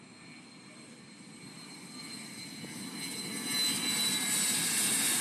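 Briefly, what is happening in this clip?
Jet aircraft on its takeoff roll passing along the runway.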